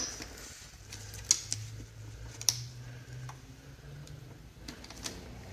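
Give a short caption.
Small plastic clicks and handling noise from gloved hands pulling apart the wire connectors inside a SNOO bassinet's base.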